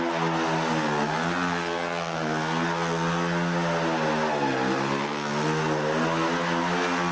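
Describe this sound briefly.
KTM Duke single-cylinder motorcycle engine held at high revs during a burnout.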